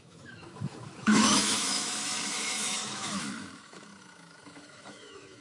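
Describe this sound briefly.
Ozito sliding compound mitre saw cutting small wooden strips.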